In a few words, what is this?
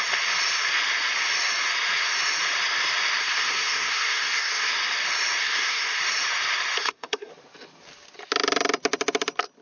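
blowtorch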